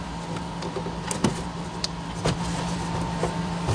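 A steady low hum with a few light clicks and taps as plastic trim clips and carpet trim are handled.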